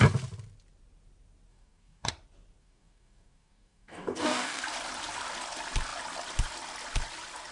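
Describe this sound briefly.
A toilet flushing.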